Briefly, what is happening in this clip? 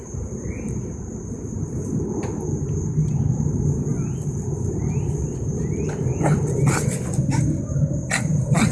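A small dog yapping at intervals over a steady high whine in the background.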